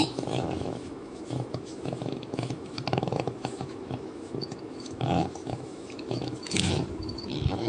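A long-haired cat being brushed: irregular scratchy rustling of a comb drawn through its fur, with the cat nipping and biting at the comb.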